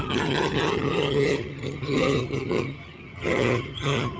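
Monster truck engine revving hard in repeated bursts of throttle, the loudest in the first second and a half and shorter blips after about two, three and a half and four seconds.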